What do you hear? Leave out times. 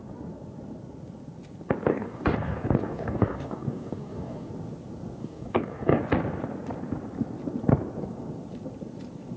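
Aerial firework shells bursting: sharp booms, each trailing off in a rolling echo.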